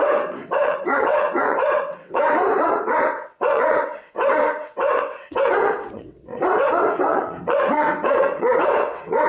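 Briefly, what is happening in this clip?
German shepherd barking rapidly and excitedly, in long runs of barks broken by a few short pauses.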